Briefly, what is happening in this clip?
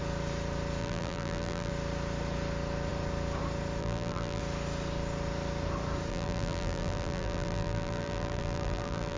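Engine-driven pressure washer running steadily.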